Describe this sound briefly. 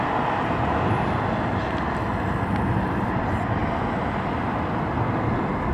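Jet engine noise of airliners on approach overhead.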